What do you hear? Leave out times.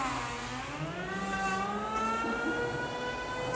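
Electric hand planer cutting a pine slab.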